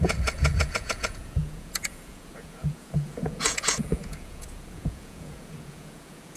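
Airsoft gun firing: a quick burst of about eight or nine sharp clicking shots in the first second, a shot or two about two seconds in, and another short burst around the middle.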